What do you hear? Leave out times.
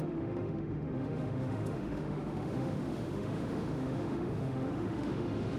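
Dirt-track race car's engine running hard at racing speed, heard loud from on board the car, with a fairly steady engine note that shifts slightly with throttle.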